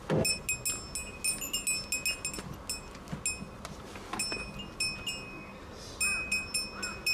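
A small metal bell jingling in many quick, irregular shakes, each ringing at the same high pitches, with a dull thump about half a second in.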